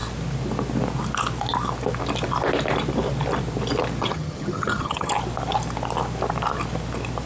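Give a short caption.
Close-miked open-mouth chewing of sticky, chewy Swedish candy: an irregular, unbroken stream of wet smacks and clicks as the candy pulls away from the teeth.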